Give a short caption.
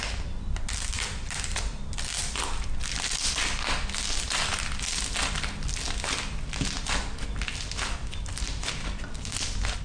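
Dried plaster clay shell cracking and crunching as hands squeeze and crush it: a dense run of quick, dry, irregular cracks.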